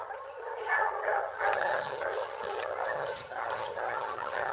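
A pack of bear hounds baying and barking together, many voices overlapping without a break.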